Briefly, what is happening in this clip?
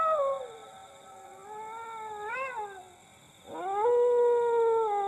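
Dog howling in long, drawn-out calls. A falling howl comes first.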